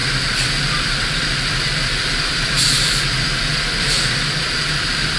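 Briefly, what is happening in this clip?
Car driving on a highway: steady road and tyre noise with a hiss, growing gradually louder.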